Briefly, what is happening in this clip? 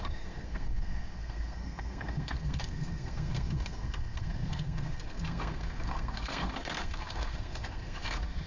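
Plastic dash bezel being pried and pulled loose by hand: irregular clicks, snaps and knocks of the trim and its retaining clips, with the ignition keys jingling against the column, over a steady low rumble.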